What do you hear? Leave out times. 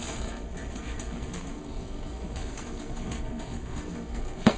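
Small kitchen clicks and taps over a steady low background hum.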